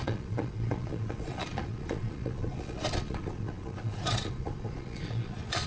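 Nerf N1 foam darts being pushed into and handled in a plastic X-Shot Long Shot dart magazine: light, irregular plastic clicks and taps, with a sharper click near the end, over a low steady hum.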